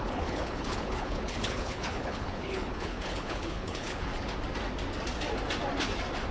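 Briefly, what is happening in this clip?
Busy street ambience: a steady rumble of traffic and crowd murmur.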